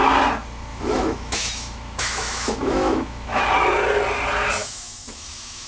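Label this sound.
CNC router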